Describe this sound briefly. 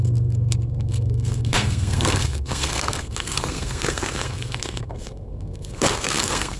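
Plastic packaging crinkling and rustling as a courier mailer bag and bubble wrap are handled and pulled open by hand, with a couple of sharp clicks.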